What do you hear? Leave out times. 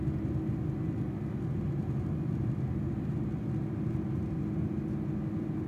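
Cabin noise of a Boeing 747-400 climbing out after takeoff: a steady low drone from its General Electric CF6-80C2 turbofan engines and the airflow.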